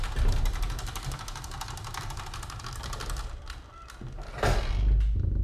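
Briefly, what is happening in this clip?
Somfy Dexxo Pro chain-drive garage door opener starting and running.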